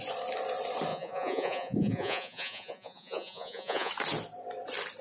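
Plastic packaging of cross-stitch kits rustling and crinkling irregularly as a hand sorts through a pile of them, with a sharper crinkle about four seconds in.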